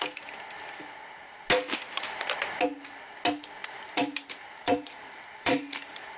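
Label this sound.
axe chopping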